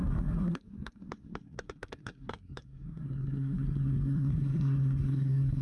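Helicopter engine and rotor drone heard from inside the cabin, broken about half a second in by a rapid string of about ten gunshots over two seconds. The drone drops away during the shots and then builds back up to a steady level.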